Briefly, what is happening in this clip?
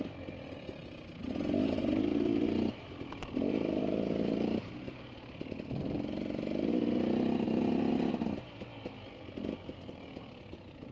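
Dirt bike engine revving in repeated bursts on and off the throttle while riding a trail.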